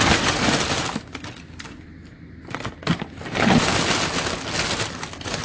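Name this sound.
plastic bag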